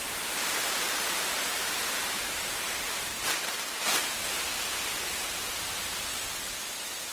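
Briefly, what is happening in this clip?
A steady, even hiss.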